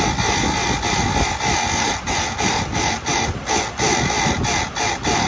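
Small electric chain sharpener grinding the teeth of a chainsaw chain: a steady high whine broken by short breaks about twice a second as it goes from stroke to stroke.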